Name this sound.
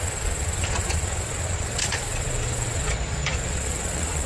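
rooster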